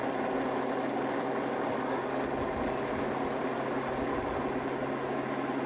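Steady, unbroken engine drone with a low hum beneath it.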